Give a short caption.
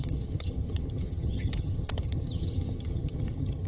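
Log fire crackling.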